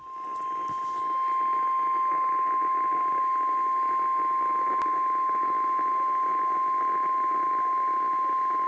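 Weather radio warning alarm tone: a single steady 1050 Hz tone broadcast over Environment Canada Weatheradio for the required monthly test. It plays through the radio's speaker over static hiss for about nine seconds, then cuts off suddenly, leaving only faint hiss.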